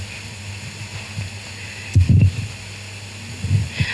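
Handling noise from a handheld microphone being passed from one presenter to another: a loud low thump about two seconds in and a smaller one near the end, over a faint steady low hum.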